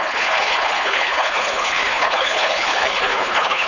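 Lada VFTS rally car's four-cylinder engine running hard under load, heard from inside the cabin over loud tyre and road noise. The engine note changes sharply about a third of a second in.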